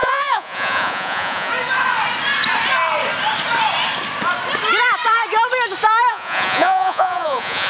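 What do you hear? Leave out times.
Indoor basketball game sounds.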